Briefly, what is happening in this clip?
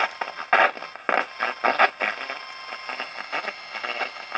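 Vintage Sanyo Campanetta radio playing through its speaker while the fine tuning is turned.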